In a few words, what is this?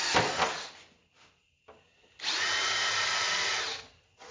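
cordless drill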